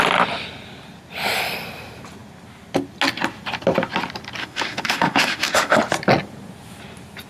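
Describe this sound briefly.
Makeup containers and tools being handled and set down.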